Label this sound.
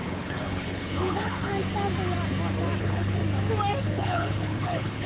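engine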